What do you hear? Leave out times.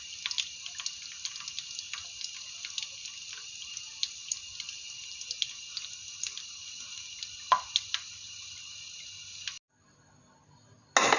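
Whole tilapia deep-frying in hot oil in a wok: steady sizzling with many crackles and pops.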